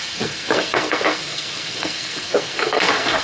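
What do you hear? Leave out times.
Shrimp and vegetables sizzling steadily in a frying pan.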